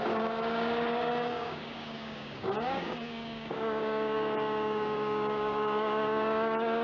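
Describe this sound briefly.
Turbocharged Renault V6 of a 1986 Tyrrell Formula 1 car heard onboard under hard acceleration.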